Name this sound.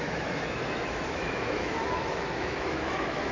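mall ambience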